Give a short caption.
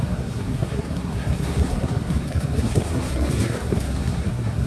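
City transit bus driving, heard from inside the cabin: a steady low engine and road rumble with scattered clicks and rattles from the bus interior.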